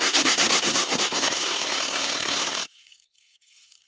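Hand brush scrubbing a cloth bench-seat cover wet with spray cleaner: fast, rhythmic back-and-forth scrubbing strokes that stop abruptly about three seconds in.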